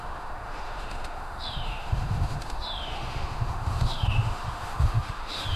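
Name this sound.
bird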